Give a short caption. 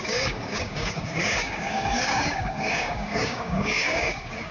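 Drift car sliding sideways: its engine revs rise again and again as the driver works the throttle, over the screech of the rear tyres spinning and skidding.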